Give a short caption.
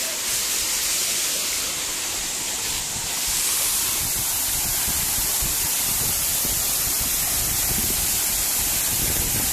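Small waterfall splashing into a rock pool, a steady rush of falling water.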